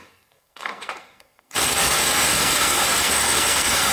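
A few short handling clicks, then a little under two seconds in a Ryobi One+ HP brushless impact driver on a 6 Ah battery starts hammering steadily at full speed on a nut torqued to 500 foot-pounds, working to break it loose.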